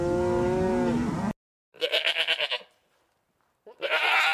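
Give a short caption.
A herd of cattle mooing, many long calls overlapping, each rising and falling in pitch.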